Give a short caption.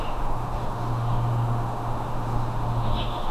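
Small birds chirping a few short notes.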